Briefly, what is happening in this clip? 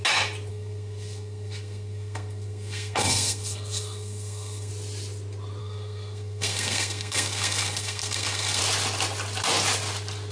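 A stainless steel saucepan being handled on an electric hob.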